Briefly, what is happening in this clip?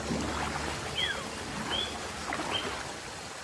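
Forest birds calling.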